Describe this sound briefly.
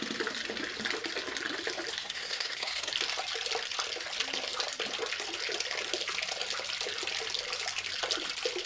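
A few faint bird chirps.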